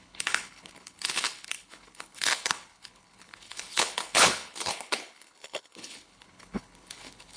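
Plastic bubble wrap crinkling and tearing as it is slit with a kitchen knife and pulled open by hand: a series of loud rustles for about five seconds, a brief silence, then softer crinkling.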